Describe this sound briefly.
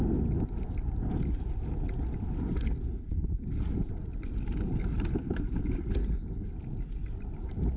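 Mountain bike rolling fast down a dirt trail: steady rumble of wind buffeting the camera microphone and tyres on dirt, with scattered sharp clicks and knocks from the bike over bumps.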